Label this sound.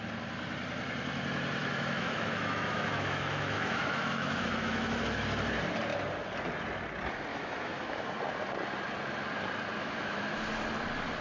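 car engine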